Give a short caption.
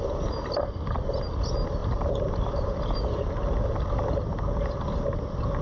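Wind rumble on a bike-mounted action camera's microphone while a Citi Bike is ridden, with a steady hum and scattered small rattles and clicks from the bike.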